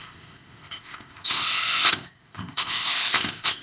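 Cordless drill-driver running in two short bursts of about a second each, a steady high whine, driving bolts into the flange of a car wheel hub.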